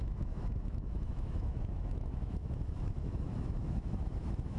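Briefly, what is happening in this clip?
Airflow rushing over the microphone of a camera mounted on a hang glider in flight: a steady, loud, low rumble of wind noise.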